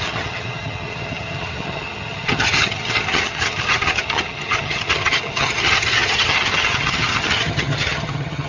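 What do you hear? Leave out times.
Hand-held electric mixer in a glass bowl of butter and sugar.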